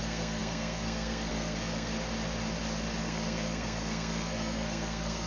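Window air-conditioning unit running: a steady hum over an even hiss.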